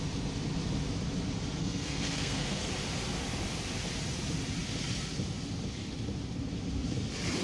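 Vehicle driving on a wet road, heard from inside the cab: a steady engine and road rumble with tyre hiss. Near the end a louder rush of water spray comes in as it drives into floodwater across the road.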